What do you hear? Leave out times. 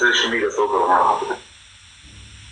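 Speech only.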